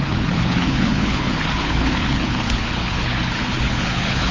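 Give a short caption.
A motor vehicle's engine running close by with a steady low hum, over a constant hiss of rain and wind.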